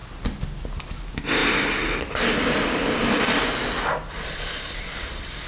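A person breathing heavily, in three long, noisy breaths starting about one and a half seconds in. There is a faint click just before that.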